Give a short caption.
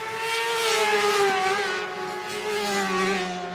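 Two racing motorcycles passing at full speed.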